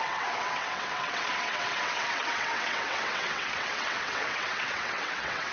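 A large crowd applauding steadily in a big, echoing hall. A thin steady high tone rings over the clapping for about the first three seconds, then fades.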